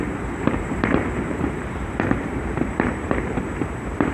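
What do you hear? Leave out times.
Aerial fireworks display.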